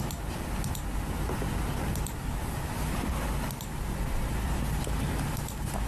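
Computer mouse clicked in quick pairs, about six spread unevenly, each a short sharp click over a faint steady background.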